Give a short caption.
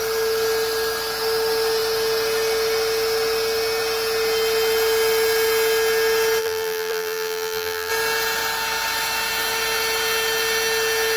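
DeWalt plunge router running steadily at full speed with a constant high whine, routing slots into a wooden panel.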